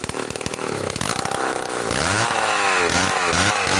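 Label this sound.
chainsaw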